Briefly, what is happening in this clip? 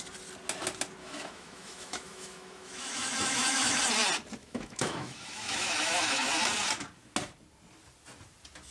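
Metal ductwork and flexible aluminium duct being handled and fitted, with many light clanks and knocks over a steady hum.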